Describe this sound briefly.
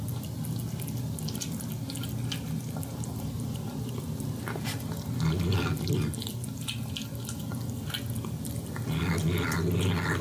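A cat making 'yum yum'/'nom nom' vocalisations while eating wet food in gravy, in four bouts. Between the bouts come the small wet smacking and licking sounds of its eating.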